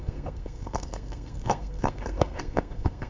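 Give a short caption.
Close-miked chewing of crispy fried chicken and rice eaten by hand: irregular crunches, bites and mouth clicks.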